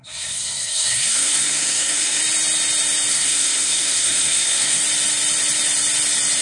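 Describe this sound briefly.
DeWalt 20V MAX cordless drill boring a hole through wooden boards with a spade bit.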